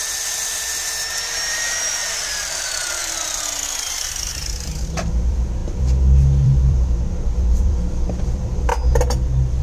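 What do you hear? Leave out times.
Corded angle grinder running with a harsh hiss and a high whine.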